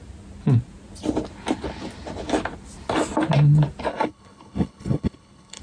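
Light rustling and scattered clicks from handling a clear plastic cup of sphagnum moss holding a plant cutting, with two brief voice sounds from a person, about half a second in and near the middle.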